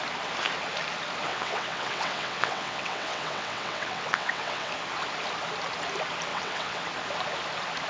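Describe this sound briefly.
Shallow stream water flowing steadily over and around rocks.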